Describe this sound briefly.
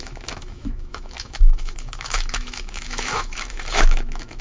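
Trading card pack wrappers being torn open and crinkled by hand, in many short bursts.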